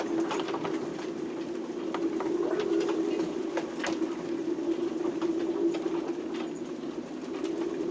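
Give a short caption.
Sailboat in a storm heard from inside the cabin: a steady low drone, with sharp clicks and knocks from the boat at irregular moments.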